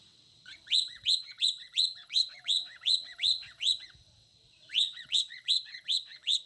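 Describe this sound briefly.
Lutino cockatiel chirping.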